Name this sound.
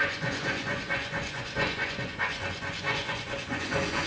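scratch card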